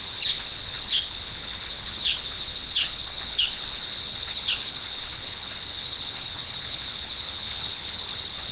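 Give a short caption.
Forest birds and insects calling.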